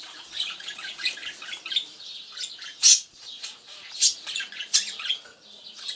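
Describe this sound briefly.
Caged budgerigars chirping and chattering: a run of short, high twittering calls, broken by a few sharp clicks.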